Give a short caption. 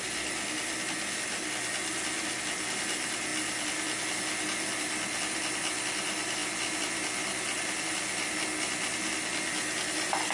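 Lapidary trim saw running with its blade spinning freely.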